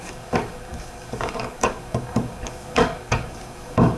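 A deck of tarot cards being shuffled and handled by hand: irregular soft clicks and taps of the cards, with a sharper snap near the end.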